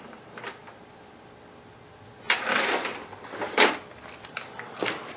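Hand tools clinking and scraping against metal parts in a car's engine bay: a few light clicks, a half-second scrape about two and a half seconds in, then a sharp metallic clank, with more clinks near the end.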